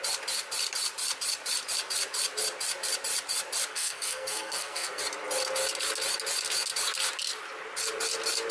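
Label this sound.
spray can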